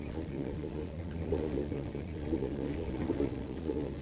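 Steady low rumble of a vehicle driving along a road, heard from on board: road and engine noise with no distinct pitch.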